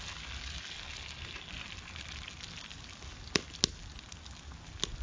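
Small wood fire crackling in an improvised aluminium-can stove over a steady hiss, with two sharp pops close together a little past halfway and one more near the end.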